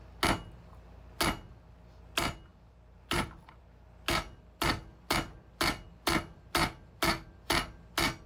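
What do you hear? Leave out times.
Rubber mallet tapping a steel socket to drive a new wheel bearing into a dirt bike wheel hub: a series of sharp knocks with a short metallic ring. A few spaced taps come first.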